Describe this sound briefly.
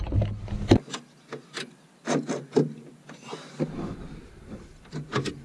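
Scattered sharp clicks and light metal knocks of hand work at a clutch pedal under the dash, fitting the clevis pin and retaining clip that join the new clutch master cylinder's pushrod to the pedal.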